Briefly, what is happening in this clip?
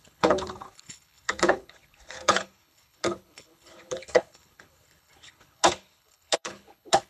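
Repeated chopping.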